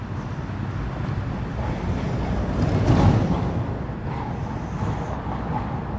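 Road traffic rumble with a vehicle passing close by, its engine and tyre noise building to a peak about halfway through and then fading.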